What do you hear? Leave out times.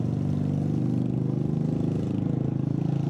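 An engine running steadily, its pitch wavering a little.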